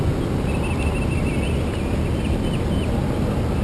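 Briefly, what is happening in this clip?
Open-lake ambience: a low steady rumble of wind and water.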